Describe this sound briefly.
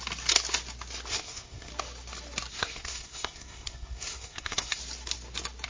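A sheet of paper being folded and creased by hand: a run of crisp rustles and crinkles.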